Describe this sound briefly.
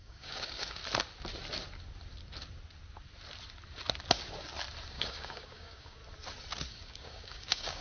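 Hammock tree straps and their metal buckles being handled and threaded: intermittent rustling of the webbing and small clicks, in uneven clusters, with a few footsteps on dry leaf litter.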